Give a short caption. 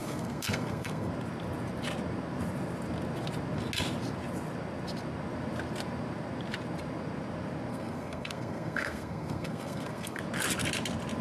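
Irregular sharp clicks and taps of a small screwdriver and fingers against a laptop's plastic bottom case as wires and small parts are worked loose.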